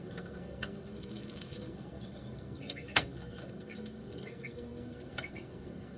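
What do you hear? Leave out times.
Scattered light metal clicks and clinks of a hex key and parts on the aluminium motor mount and toothed pulley of a NEMA 23 stepper motor being fitted.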